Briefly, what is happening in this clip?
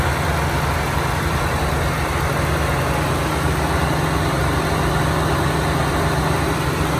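Supercharged 5.0-litre V8 of a Shelby Super Snake F-150 idling steadily under the open hood.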